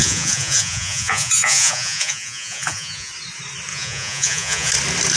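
Scattered metallic clinks and clicks as a piston ring compressor is handled and fitted around an engine piston and its rings.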